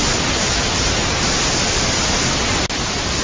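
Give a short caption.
Television static: the steady hiss of white noise from an analogue TV tuned to a channel with no signal.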